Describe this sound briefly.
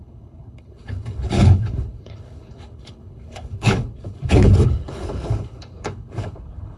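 Plywood being handled by gloved hands: a few short scrapes and knocks of wood on wood.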